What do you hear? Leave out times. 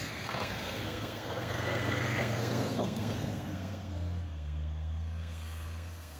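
Off-road 4x4 engines revving as the vehicles churn through deep snow.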